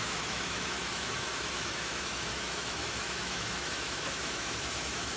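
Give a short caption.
Wide-belt planer sander running.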